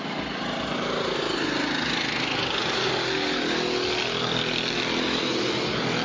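Sport motorcycles riding past at speed. Their engine note gets louder about half a second in, then drops in pitch as they go by.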